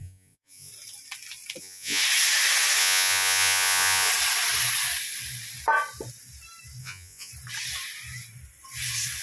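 Potato pieces sizzling in hot oil in a metal karahi. The sizzle starts loud and suddenly about one and a half seconds in and dies down over a few seconds. A metal ladle clinks against the pan just after, and quieter sizzling follows as the potatoes are stirred.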